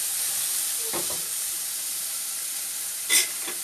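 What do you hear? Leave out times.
Shredded chicken and green peas sizzling in a little oil in a nonstick frying pan while a spatula stirs them, scraping and knocking against the pan.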